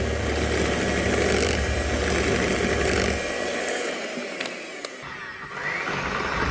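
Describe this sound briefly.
Electric hand mixer running, its beaters whirring through egg, oil and sugar cake batter in a glass bowl.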